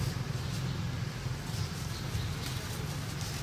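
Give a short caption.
Steady, loud low motor rumble, like a vehicle engine running close by.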